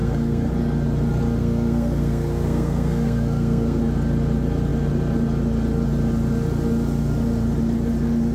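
Stand-on commercial lawn mower's engine and cutting deck running steadily while mowing grass: a constant engine drone with a steady hum.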